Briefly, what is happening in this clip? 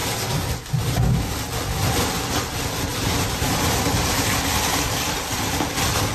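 Hands working conditioner through wet, thick locs, with a clear plastic shower cap crinkling as it is handled: a steady rustling and crackling with many small clicks, and a sharper crackle near the two-thirds mark.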